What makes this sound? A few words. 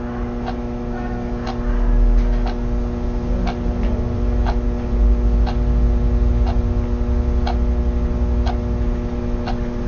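clock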